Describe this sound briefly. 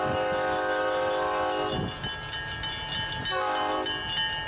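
A diesel locomotive's multi-chime air horn, an old cast Nathan P5, blowing the grade-crossing signal: long, long, short, long. Under it runs the steady low rumble of the approaching EMD GP9's engine.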